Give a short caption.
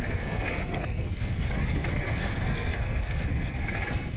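Mountain bike riding fast down a dirt singletrack. Wind rumbles on the bike-mounted microphone, and tyre and trail noise run steadily throughout. Short clicks and knocks from the bike over bumps are scattered through it.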